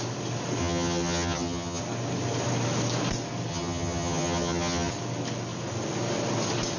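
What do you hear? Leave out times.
Kirk Rudy mail-handling machine running: a steady whir and hiss.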